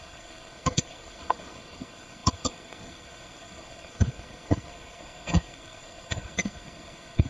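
Computer mouse clicks and keyboard key presses, about a dozen short, separate clicks at an uneven pace.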